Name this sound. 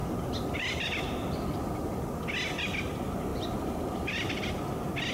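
woodpecker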